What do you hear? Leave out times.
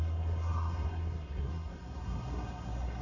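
Semi trucks' diesel engines rumbling past while air horns sound.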